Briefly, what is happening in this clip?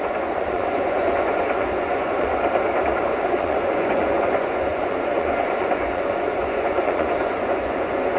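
Diesel locomotive running as a train approaches through the station.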